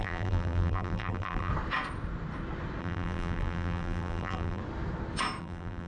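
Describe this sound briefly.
Sharp metallic clinks and clanks of steel washers, a bolt and hand tools being handled on a chisel plow's frame.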